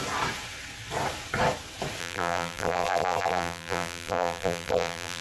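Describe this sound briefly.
Wooden spoon stirring and scraping chopped onions around an aluminium pot in irregular strokes, with a few sharper knocks of the spoon against the pot. The onions are being cooked down and are starting to change colour.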